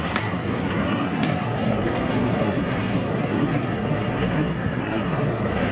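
Cable car gondola rumbling and rattling steadily as it runs along the cable, with a few sharp clicks near the end.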